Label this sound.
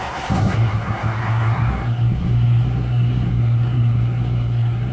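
car engine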